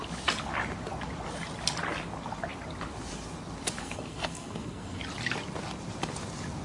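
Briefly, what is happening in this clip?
Pool water sloshing and splashing as a pool brush on a long pole is pushed through it, with a dozen or so short, irregular splashes over a steady wash of moving water.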